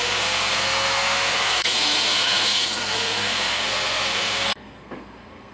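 Handheld abrasive cut-off wheel cutting through a 1-inch cold-rolled steel shaft, a loud steady grinding whose pitch twice sags and climbs back, stopping abruptly about four and a half seconds in.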